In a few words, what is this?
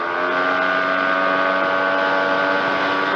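scooter engine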